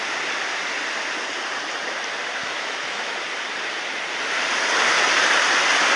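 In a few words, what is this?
waterfall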